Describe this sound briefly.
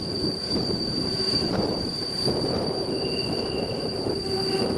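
Rhaetian Railway Bernina-line train running, heard from a passenger window: a continuous rumble of wheels on rail with a steady high-pitched squeal from the wheels on a tight curve.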